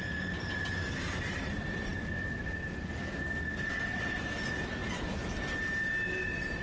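Long CN freight train rolling past with a steady rumble from the cars, its wheel flanges squealing in one steady high tone on the curve.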